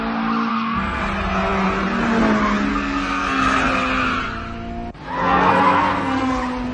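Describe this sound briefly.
Two racing car engines, a Toyota AE86 and a Honda Civic Type R EK9, revving hard, their pitch dropping and climbing through the corners. Tyres squeal under them as the cars slide through the hairpins.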